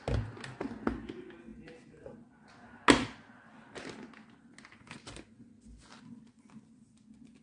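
Plastic clicks and knocks as the motor head and lid of a hand-blender chopper bowl are taken off and handled, with one sharp loud knock about two and a half seconds in.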